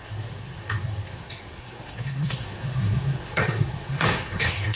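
Scattered light clicks and taps, about six over a few seconds, from a DC barrel plug and its cable being handled, over a faint low hum.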